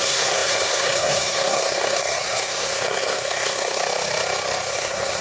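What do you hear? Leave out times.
MD 902 Explorer helicopter's turbine engines and rotor running at take-off power as it lifts off and climbs.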